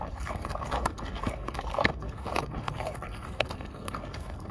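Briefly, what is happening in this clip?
A bulldog-type dog chewing and crunching a whole raw black-skinned chicken, with irregular wet bites and cracks.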